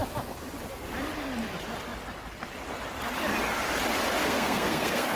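Small sea waves lapping on a sandy beach. One wash swells up over the last couple of seconds and breaks onto the sand near the end. A brief wind rumble on the microphone at the start.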